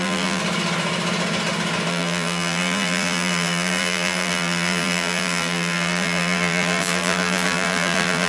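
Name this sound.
diesel engine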